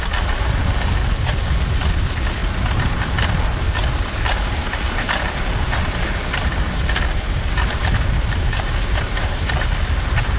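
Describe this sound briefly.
Wind buffeting the microphone of a riding cyclist's camera: a deep, steady rumble with many small crackles.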